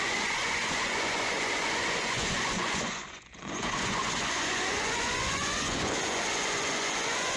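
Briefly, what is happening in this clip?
Toy car's small electric motor and gears whining loudly, the pitch rising and falling again and again as it speeds up and slows, over a steady rushing noise. The motor cuts out briefly several times.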